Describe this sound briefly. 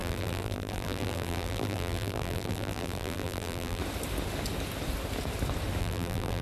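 Steady rain falling on a wet paved street, with a low rumble coming and going underneath.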